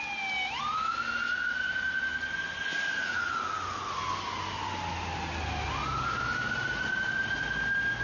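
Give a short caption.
UK emergency-vehicle sirens.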